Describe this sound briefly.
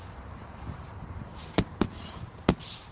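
Rubber medicine ball thrown hard against a wall, landing in sharp smacks.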